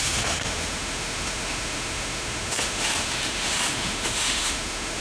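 Brief rustling scrapes in dry leaves and loose soil as a person steps about and handles the ground, coming in short separate bursts over a steady background hiss.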